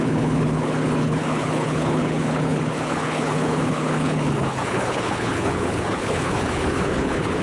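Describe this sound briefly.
Mercury 225 outboard running a 23-foot aluminium boat at planing speed, heard from inside the pilothouse, with water rushing along the hull under the engine note.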